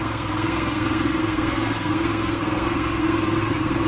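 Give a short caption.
Small engine of a walk-behind mini power tiller running steadily under load as it ploughs the soil.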